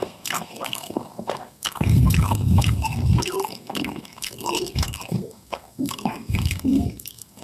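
Wet chewing and lip smacking of a mouthful of noodles, with many short mouth clicks and a longer, louder slurp about one and a half seconds in.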